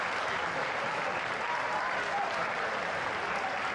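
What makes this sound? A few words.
applause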